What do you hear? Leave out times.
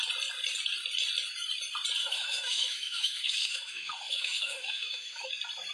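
Water running steadily from a kitchen tap, a continuous hiss.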